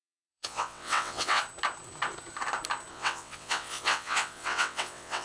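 Two small dogs licking ice cream out of small plastic cups on a hard floor: quick, irregular wet licking smacks mixed with clicks of the cups being nudged along. The sound starts about half a second in, after a short dropout.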